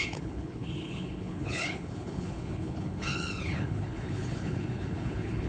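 Indian ringneck parakeets giving three short calls: a loud one right at the start, then fainter ones about one and a half and three seconds in. A steady low hum runs underneath.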